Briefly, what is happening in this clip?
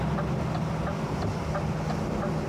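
Mercedes Actros lorry engine running steadily in the cab as it pulls away.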